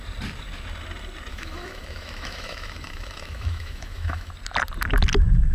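Pool water lapping and sloshing against a GoPro's waterproof housing at the surface, heard muffled through the housing as a steady low rumble. About four seconds in, louder splashing and sloshing as the camera dips under the water.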